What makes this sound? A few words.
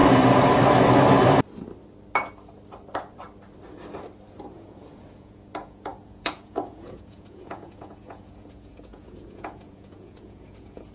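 lathe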